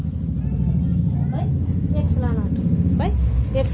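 Low, steady engine rumble, like a vehicle running nearby, growing louder across the few seconds. Short bits of a woman's voice come over it.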